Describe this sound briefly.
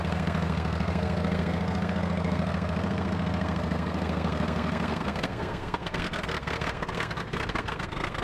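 The WWII Chevrolet truck's old inline-six engine runs steadily as the truck drives slowly.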